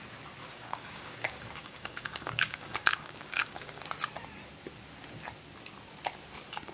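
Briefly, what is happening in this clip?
A small dog eating pieces of banana: quiet, irregular clicks and smacks of its mouth as it chews.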